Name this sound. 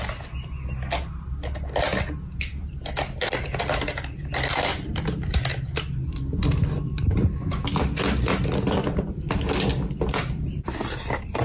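stationery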